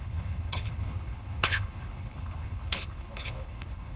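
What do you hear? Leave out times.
Tongs and a spatula knocking against a metal wok while tossing sliced eggplant: about seven sharp, separate clacks at uneven intervals over a low, steady rumble.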